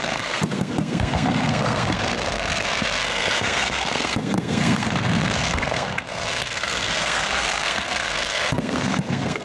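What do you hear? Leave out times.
Aerial firework shells bursting in rapid succession, heard from about a quarter mile away: many sharp bangs over a continuous dense crackle.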